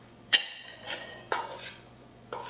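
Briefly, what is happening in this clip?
Metal spoon knocking and scraping against a stainless steel mixing bowl while stirring a pasta salad.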